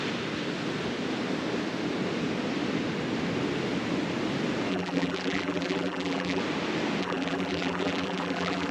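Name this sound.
ocean surf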